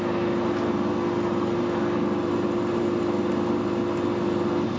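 Metal lathe running slowly under power feed while screw-cutting a thread, with a thread tap used as the cutting tool; the motor and gear train give a steady hum with one strong steady tone. A sharp click comes near the end.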